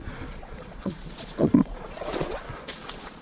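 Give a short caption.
Dry leaves rustling, with a few knocks, as a landed smallmouth bass is handled on a leaf-covered bank.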